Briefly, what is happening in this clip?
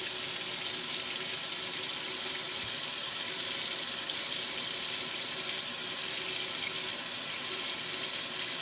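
Water running into the tub of a 1962 RCA Whirlpool LJA70 washing machine, a steady rush that does not change.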